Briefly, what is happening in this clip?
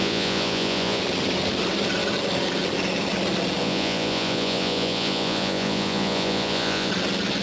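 A water-well drilling rig's engine running steadily, under a loud rush of water and foam blowing out of the borehole casing.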